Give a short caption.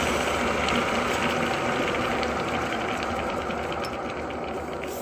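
Wood lathe running while a hollowing tool.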